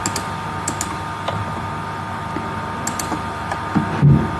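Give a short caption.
Computer mouse and keyboard clicks, several of them in quick pairs, as software is operated.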